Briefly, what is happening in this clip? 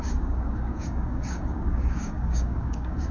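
Copic marker nib stroking across Bristol paper: a series of short, scratchy strokes at an irregular pace, about ten of them, over a faint low hum.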